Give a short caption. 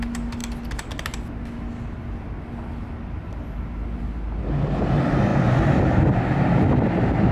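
A steady hum inside the ferry.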